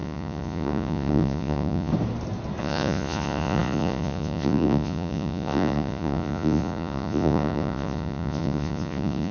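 Electric commuter train running along the track, heard inside the front car: a steady low rumble of wheels on rail with irregular knocks, and a brief higher hiss and squeal about halfway through.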